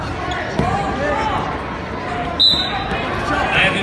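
Indistinct voices and shouts from people in the gymnasium, echoing in the large hall, with occasional thuds. About two and a half seconds in there is a short, loud, high-pitched tone.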